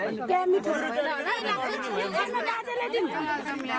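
Several people talking over one another: steady overlapping chatter of a small group.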